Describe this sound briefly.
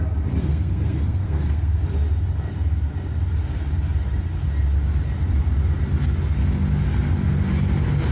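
Freight train of hopper cars rolling past with a steady wheel rumble and clatter, while a diesel locomotive's multi-note air horn sounds.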